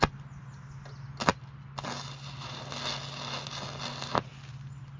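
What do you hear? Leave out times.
Arc welding on a cast iron skillet's broken handle joint.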